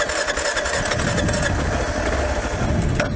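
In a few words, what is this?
motorcycle engine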